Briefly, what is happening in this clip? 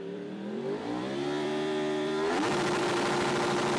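2010 Yamaha R1's crossplane-crank inline-four through an Akrapovič exhaust, revved hard while the bike stands still.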